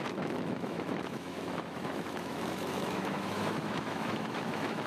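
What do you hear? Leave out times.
ATV engine running while riding along, its pitch stepping up and down a few times with speed. Wind rushes over the microphone in gusts.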